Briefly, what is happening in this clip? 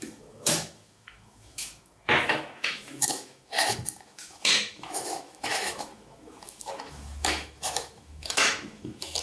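Small neodymium magnetic balls clicking as they snap together, an irregular stream of sharp clicks.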